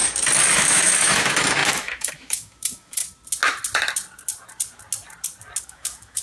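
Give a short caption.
Dominoes toppling one after another in a chain reaction: a dense clatter.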